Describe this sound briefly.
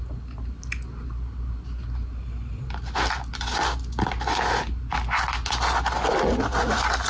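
A person biting and chewing ice right at the microphone: a few scattered crunches.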